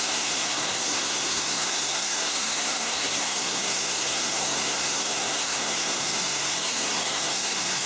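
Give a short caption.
Steady rushing of flowing stream water.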